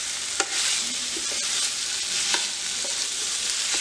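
Boiled potato pieces in a spiced curd masala sizzling steadily in hot oil in a frying pan while a steel ladle stirs them. A few sharp clicks of the ladle against the pan come through, the loudest about half a second in.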